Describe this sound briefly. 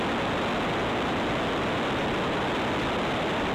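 Electric motor and propeller of an RC model Cessna 182 in flight, mixed with wind noise, picked up by a camera mounted on the plane's nose: a loud, steady noise with no clear pitch.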